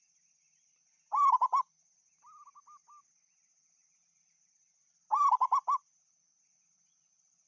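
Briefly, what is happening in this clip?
Zebra dove (perkutut) cooing.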